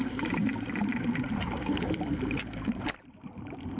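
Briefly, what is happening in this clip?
Underwater bubbling and water noise close to the camera, with scattered small knocks.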